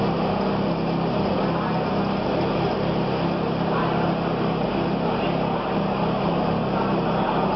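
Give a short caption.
Ferrari F430 with Novitec Rosso tuning, its V8 idling with a steady low note.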